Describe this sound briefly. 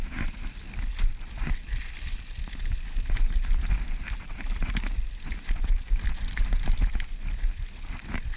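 Mountain bike ridden down a dirt singletrack trail: tyres rolling over the ground with frequent rattles and clicks from the bike over bumps, over a constant low rumble.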